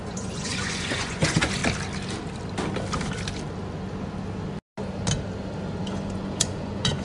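Milk pouring over raw chicken drumettes in a metal bowl. A few sharp clinks and splashes follow as the pieces are moved around in the bowl.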